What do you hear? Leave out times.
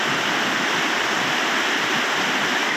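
Swollen, flood-fed stream rushing past in white-water rapids.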